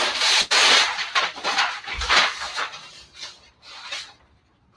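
Sheet of sublimation transfer paper rustling and scraping in several irregular bursts as it is handled and laid out, with a soft low bump about two seconds in.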